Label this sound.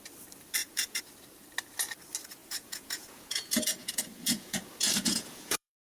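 screws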